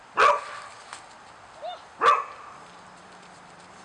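Blue merle Australian Shepherd puppy barking in play: two sharp barks about two seconds apart, with a short yip just before the second.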